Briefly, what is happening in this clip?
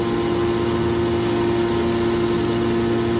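Electric motor and hydraulic pump of a scrap metal baler's power unit running with a steady hum that holds several constant tones.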